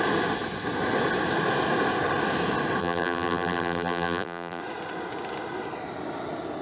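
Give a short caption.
Screw-on propane canister burner hissing steadily at full flame under a kettle.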